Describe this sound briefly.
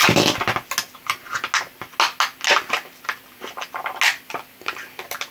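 Toy packaging being opened by hand: cardboard tearing and plastic wrap crinkling and being cut with a small knife, heard as irregular rustles, snaps and clicks.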